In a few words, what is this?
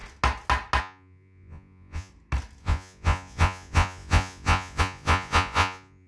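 hammer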